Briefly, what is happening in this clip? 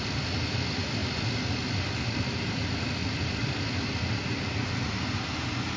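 Car's air-conditioning blower running steadily on recirculation, together with the engine idling, heard inside the cabin.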